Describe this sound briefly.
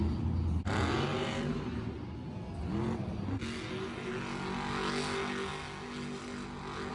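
Monster truck's supercharged V8 engine revving hard.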